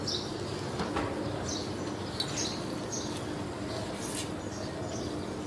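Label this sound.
dough mixing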